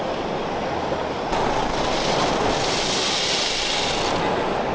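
A steady background din, then, after an abrupt change about a second in, a rushing clatter of small plastic Lego pieces sliding out of the raised bed of a Lego tipper truck. The pour lasts about two seconds and then stops.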